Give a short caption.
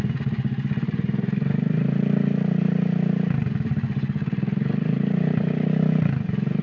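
United 100 motorcycle's 100cc four-stroke single-cylinder engine running through a newly fitted SC Project-style aftermarket silencer.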